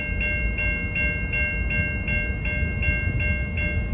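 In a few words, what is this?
train horn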